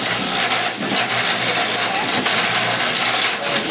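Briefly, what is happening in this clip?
A 70-year-old duplicating lathe carving a wooden clog from green wood.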